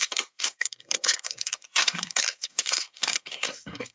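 Foil wrapper of a trading-card pack crinkling and tearing as it is ripped open and the cards are pulled out, in irregular crackly bursts.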